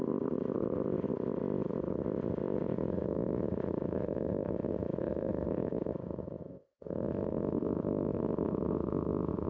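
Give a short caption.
Domestic cat purring steadily and close, a dense rumbling purr.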